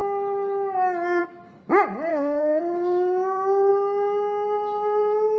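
A dog howling in two long howls. The first breaks off about one and a half seconds in. The second starts with a quick waver, holds a steady note that slowly rises, and jumps to a higher pitch near the end.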